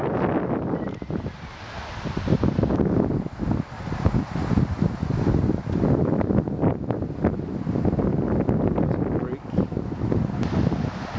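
Wind buffeting the microphone in uneven gusts, with voices in the background.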